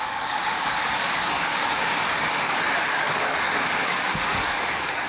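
A road vehicle passing close by: a tyre hiss on tarmac that swells about half a second in, peaks past the middle and fades away toward the end.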